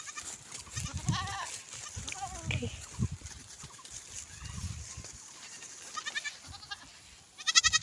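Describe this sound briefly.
Goats bleating now and then: several short calls with a wavering pitch.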